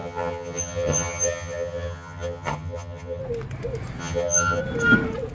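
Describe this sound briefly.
Eurasian hoopoe calling.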